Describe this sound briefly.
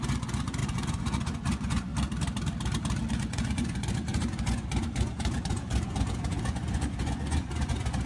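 Turbocharged race engine running with a rapid, choppy low beat.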